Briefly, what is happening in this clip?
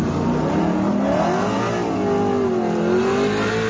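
Off-road race trucks' engines revving up and down as they drive hard around a dirt track, with more than one truck heard at once at times.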